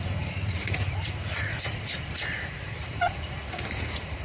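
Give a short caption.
Short, sharp parakeet chirps.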